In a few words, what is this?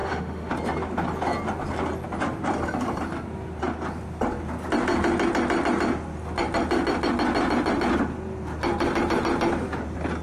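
hydraulic breaker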